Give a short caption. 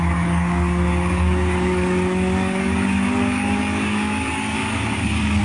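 Onboard sound of an Outlaw-class stock car's engine at racing speed on a short paved oval.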